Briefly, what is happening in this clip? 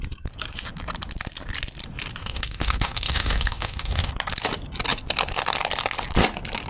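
Thin plastic wrapping crinkling and tearing as it is peeled by hand off a rolled diamond-painting canvas, with a few sharp clicks along the way.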